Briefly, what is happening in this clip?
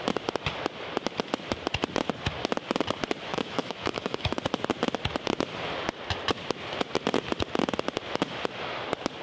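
Aerial fireworks display: a rapid, dense barrage of shell bursts and sharp crackling.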